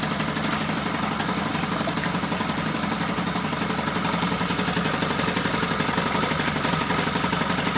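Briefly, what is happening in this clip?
Johnson 9.9 Sea-Horse two-stroke outboard motor running steadily with its lower unit in a test barrel of water, the water churning around it.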